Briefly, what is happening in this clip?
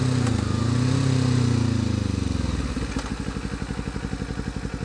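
2019 Kawasaki Z400's parallel-twin engine under way, its pitch climbing with revs and dropping sharply at a gear change. After a brief dip, two quick rev blips follow, typical of downshifting.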